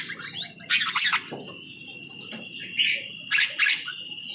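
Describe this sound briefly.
Red-whiskered bulbul calling.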